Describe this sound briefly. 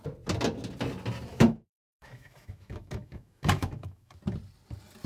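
Plastic fridge-freezer drawers and shelves being slid back into their runners and set in place: scraping slides and a run of clunks and knocks.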